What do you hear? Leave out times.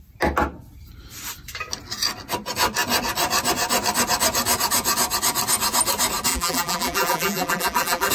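Hand file rasping across the cast-iron body of a bench plane, filing metal back to a scribed line. A few uneven strokes with short pauses come first.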